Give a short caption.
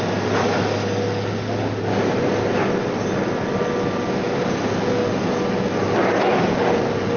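A steady machine hum with scattered metal clanks.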